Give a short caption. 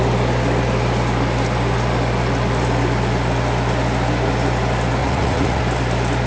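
Aquarium air pump and filtration running: a steady electric hum with an even hiss over it, unchanging throughout.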